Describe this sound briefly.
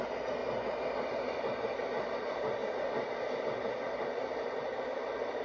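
KM1 Gauge 1 model of a DB class 01.10 steam locomotive running on its stand with its smoke unit going, giving a steady, fairly loud hissing whir without distinct chuffs.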